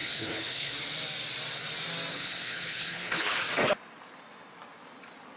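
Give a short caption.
Small toy quadcopter's propellers whirring with a steady high whine and hiss.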